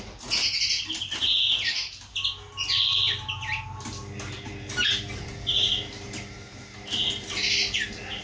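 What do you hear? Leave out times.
Common linnet giving scattered chirps and short twittering phrases.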